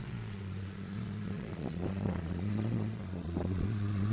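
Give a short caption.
Engine of an off-road 4x4 working under load as it drives across a bumpy meadow, its pitch rising and falling with the throttle. Scattered knocks and rattles come in over the bumps.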